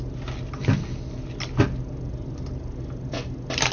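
Plastic LEGO pieces clicking and knocking as they are handled and fitted together: two sharp clicks about a second apart, then a run of small clicks and rattles near the end.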